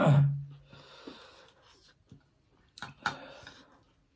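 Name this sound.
person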